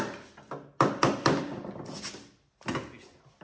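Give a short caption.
Hammer blows on metal with a ringing after each one. First a few uneven strikes.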